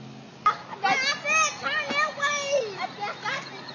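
Children's high-pitched voices calling out and shouting for about three seconds, starting just after a sharp click about two-thirds of a second in.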